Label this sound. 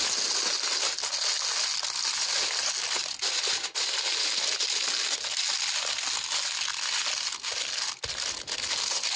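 aluminium foil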